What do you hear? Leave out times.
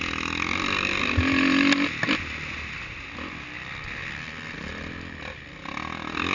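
Dirt bike engine on a motocross track, revving up and falling back again and again as it accelerates and shifts, with two sharp knocks along the way.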